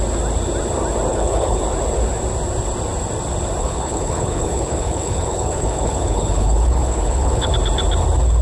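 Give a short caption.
Rural outdoor ambience.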